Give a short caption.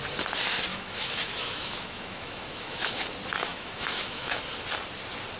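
Soft rustling and scattered light clicks as hands handle a rubber-studded grooming glove, peeling off the shed cat fur it has collected.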